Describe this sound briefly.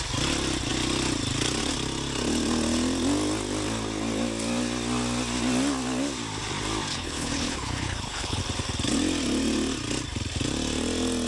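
Sherco 300 SEF single-cylinder four-stroke dirt bike engine running under load on a trail, its revs rising and falling with the throttle, with occasional knocks.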